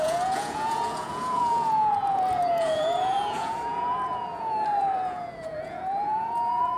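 Emergency-vehicle siren wailing, its pitch climbing quickly and then sliding slowly back down in a cycle of just under three seconds, repeating about three times.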